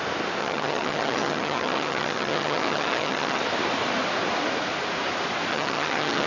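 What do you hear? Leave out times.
Typhoon floodwater rushing down a flooded village street in a steady roar of water.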